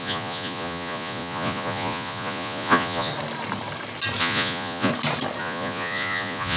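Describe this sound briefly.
Meat-and-potato broth boiling in a metal pot while a slotted spatula stirs through it, with a few sharp clinks of the spatula against the pot.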